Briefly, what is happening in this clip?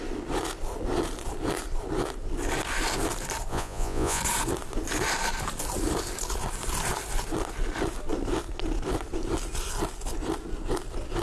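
Close-miked crunching and chewing of shaved ice, many sharp, irregular crunches following one after another.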